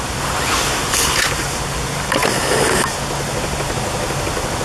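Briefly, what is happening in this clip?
A steady low, engine-like mechanical hum.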